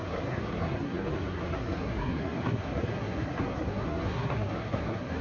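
Garbage-bag converting machine running steadily, feeding plastic film through its rollers and winding bags onto a roll, with faint clicks about once a second.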